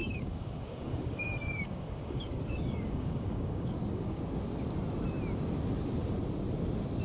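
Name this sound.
gull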